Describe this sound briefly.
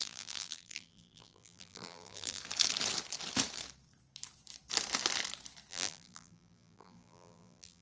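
Clear plastic wrapping around a pack of paper napkins crinkling in irregular bursts as it is handled and torn open, with the paper napkins rustling as one is drawn out.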